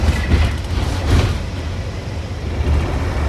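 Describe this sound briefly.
Road noise inside a moving vehicle: a steady low rumble of engine and tyres.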